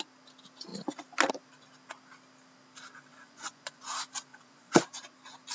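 Hands opening a cardboard trading-card box: scattered scrapes, rustles and taps as the parts slide and are pulled apart, with one sharp knock about four and a half seconds in. A steady low hum runs underneath.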